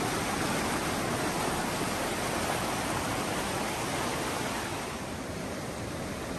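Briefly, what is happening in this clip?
Fast mountain stream of glacial-lake meltwater rushing and splashing over rocks, a steady, dense rush of water.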